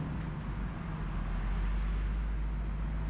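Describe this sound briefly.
MAN TGX truck's diesel engine running as the truck drives at low speed, heard from inside the cab as a steady low drone.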